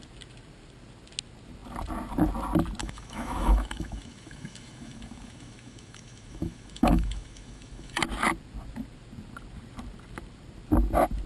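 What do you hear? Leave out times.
Underwater handling noise: irregular clicks and knocks from the speargun and its mounted camera housing touching rock.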